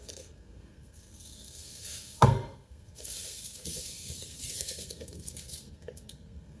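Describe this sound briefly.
Kitchen utensils and bowls being handled while preparing food: irregular knocks and clinks against bowls and dishes.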